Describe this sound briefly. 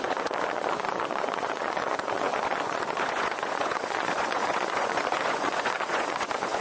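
Steady rush of wind over a roof-mounted camera's microphone on a moving car, mixed with road and tyre noise.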